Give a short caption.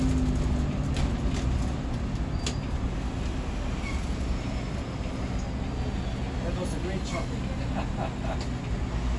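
Cabin noise of a BRT bus on the move: the engine and drivetrain running over road rumble.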